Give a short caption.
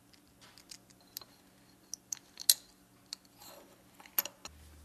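Small metal parts clicking and clinking as they are handled.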